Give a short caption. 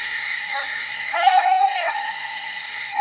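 Owl calls over a steady night insect chorus.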